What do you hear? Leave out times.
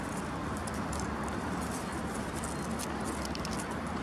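Steady outdoor ambience of a city park: an even low rumble of distant road traffic, with scattered faint high-pitched ticks and chirps over it.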